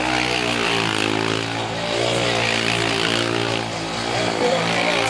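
Quad bike engine held at high, steady revs as it spins a burnout circle, with the pitch shifting a little now and then.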